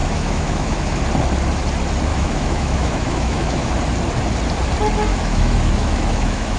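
Steady rushing of shallow, muddy floodwater flowing over a gravel riverbed.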